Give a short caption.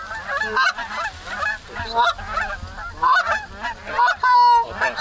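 A flock of Canada geese honking, many calls overlapping without a break.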